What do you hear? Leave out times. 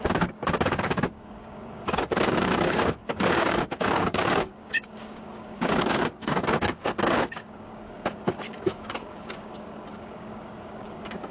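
Hammer blows on the sheet steel of a 1953 Chevy truck's rear fender, roughing out its dents. The blows come in short bursts of rapid strikes with pauses between, over a faint steady hum.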